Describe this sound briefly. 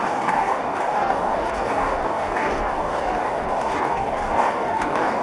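Highwood River running fast and high.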